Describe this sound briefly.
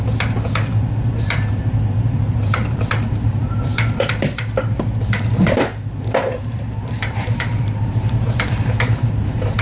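Clicks, knocks and light clinks of hair-product containers being handled, a jar and a spray bottle, over a steady low hum.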